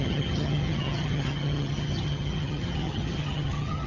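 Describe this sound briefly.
Outdoor city ambience: a steady low rumble of distant traffic, with a faint high steady tone and a few faint bird chirps over it.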